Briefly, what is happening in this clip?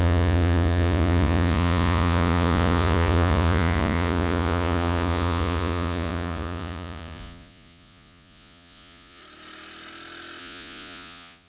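ATV engine running under way.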